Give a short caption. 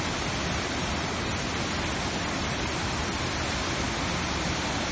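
Whitewater river rapids rushing, a loud, steady roar of churning water.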